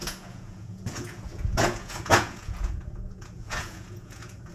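Footsteps and scuffs on the litter-strewn floor of a railcar: a few irregular crunches and knocks, the loudest about two seconds in, over a low rumble.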